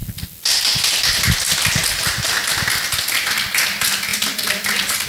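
Audience applauding, starting suddenly about half a second in and slowly dying down.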